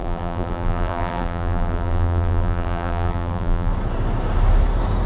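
Semi-truck's diesel engine running, heard from inside the cab with steady road and traffic noise; the low rumble swells briefly near the end.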